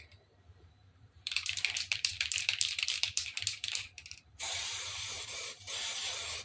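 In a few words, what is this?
spray can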